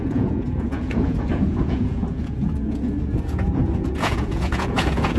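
Black cows and calves moving around a dirt pen, lowing faintly, over a steady low rumble. A cluster of sharp knocks comes about four seconds in.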